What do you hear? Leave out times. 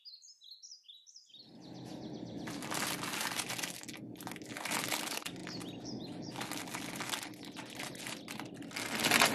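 Small birds chirping in short runs of quick high notes, with gaps of silence between them.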